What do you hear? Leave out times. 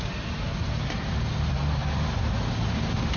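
Steady low rumble and hiss of outdoor background noise.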